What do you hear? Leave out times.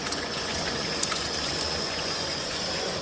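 Beef frying in oil in an aluminium pot, sizzling steadily while a long metal spoon stirs it.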